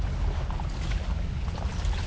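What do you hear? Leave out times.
Low wind rumble buffeting the microphone, with faint scattered taps and rustles.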